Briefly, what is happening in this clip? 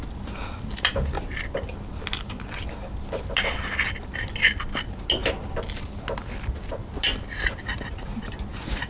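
A person eating cake: a fork clinking and scraping on a plate, with soft chewing in between.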